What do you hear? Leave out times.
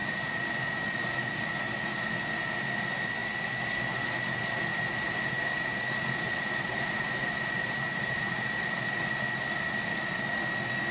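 Kenwood stand mixer running steadily, its whisk beating Italian meringue in the steel bowl while the meringue cools. A steady high whine rides over the motor noise.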